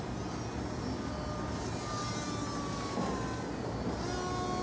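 Distant electric motor and propeller of a Volantex Firestar Pro mini RC glider in flight, a thin whine that dips slightly in pitch and then changes to a new, steadier pitch near the end as the throttle changes. Steady low rumbling noise underneath, with a single short knock about three seconds in.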